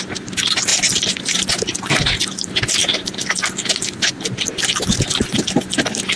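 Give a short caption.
Close-miked eating sounds: a constant run of short wet clicks and smacks from chewing and mouthing food.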